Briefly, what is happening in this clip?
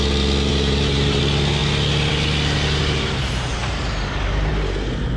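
Heavy diesel truck engines running loud and close, a deep rumble with a strong engine note.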